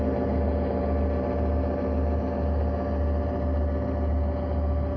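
Diesel passenger locomotive engine sound for a model Burlington streamlined diesel, running steadily with a low throb that pulses about twice a second.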